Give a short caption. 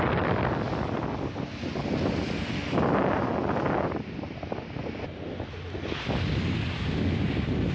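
Wind buffeting the microphone over the wash of the sea and a boat engine's steady low hum.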